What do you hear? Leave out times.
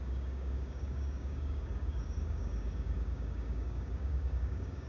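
Steady low rumble of a Sounder commuter train moving slowly along the platform, heard from inside a car.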